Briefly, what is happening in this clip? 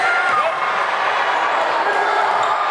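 Basketball game in a gymnasium: a ball bouncing on the hardwood court amid spectators' steady chatter and shouting, with a few sharp clicks.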